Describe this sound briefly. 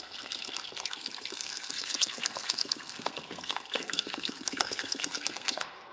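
Water poured into a stainless-steel tray onto a layer of white powder.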